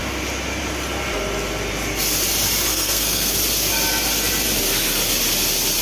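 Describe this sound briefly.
Truck engine idling with a steady low hum.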